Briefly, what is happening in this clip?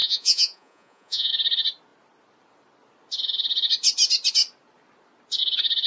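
Eurasian blue tit calling: four short bouts of a rapid, buzzy trill, several of them ending in a few sharper, higher notes.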